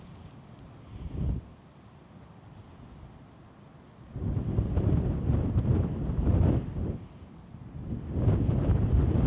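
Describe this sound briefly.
Wind buffeting the microphone in gusts: a low rumble that swells and drops.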